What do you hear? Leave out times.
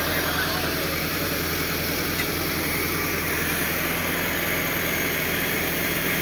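Tractor diesel engines running steadily at idle, an even low hum with no revving.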